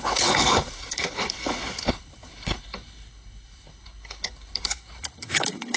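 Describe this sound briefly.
Small metal clicks and scrapes from handling a steel mounting bracket, screws and a screwdriver while the bracket is screwed onto the side of a car stereo head unit. The clicks come irregularly.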